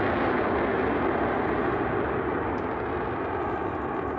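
Jet noise from a formation of Northrop F-5E Tiger II jets flying away: a broad, steady roar that slowly fades.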